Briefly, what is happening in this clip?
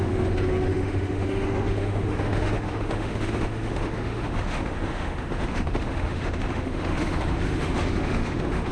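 Motorcycle riding at road speed, heard from a helmet-mounted camera.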